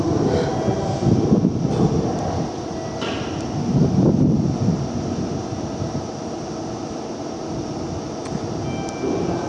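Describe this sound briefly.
Electric train at a station platform.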